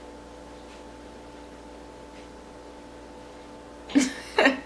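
A steady background hum made of several even tones, the noise in the background the speaker points out. About four seconds in, two short vocal sounds break in.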